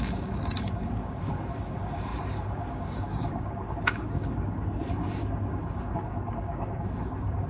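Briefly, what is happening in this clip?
Insects chirring in a steady, high-pitched outdoor chorus.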